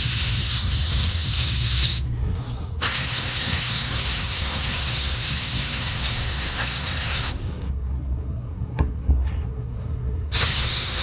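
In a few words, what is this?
aerosol spray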